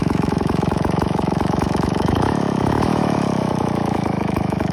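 Vintage McCulloch 549 two-man chainsaw's two-stroke engine running at idle with a steady rapid beat; about two and a half seconds in it speeds up briefly, then falls back to idle.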